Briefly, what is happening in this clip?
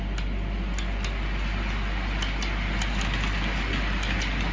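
OO gauge model train rolling past: the metal wheels of Cavalex TEA oil tanker wagons clicking irregularly on the rail joints.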